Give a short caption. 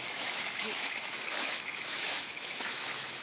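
Steady trickle of water running from a PVC feed pipe into a pea-gravel aquaponics grow bed, fed by the system's pump.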